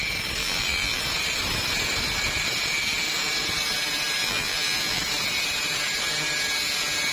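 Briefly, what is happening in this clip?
Angle grinder with an abrasive disc grinding rusty steel plate.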